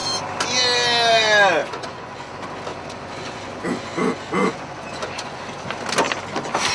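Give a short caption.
A vehicle's engine running steadily while it drives, with people's voices calling out over it several times.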